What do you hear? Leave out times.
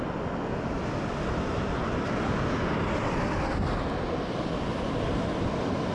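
Steady rushing noise of wind on the microphone.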